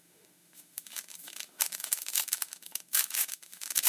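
A foil trading-card pack being crinkled and torn open by hand, a quick run of crackles and rips starting about a second in.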